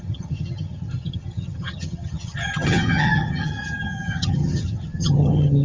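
A rooster crowing once: one drawn-out call starting about two and a half seconds in and lasting nearly two seconds, over a faint low rumble.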